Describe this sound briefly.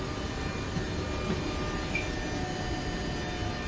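Electric double-deck commuter train running, heard from inside the carriage: a steady low rumble.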